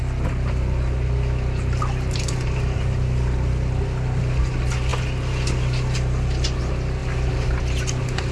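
Fishing boat's engine running with a steady low hum, with water splashing and a few light clicks over it.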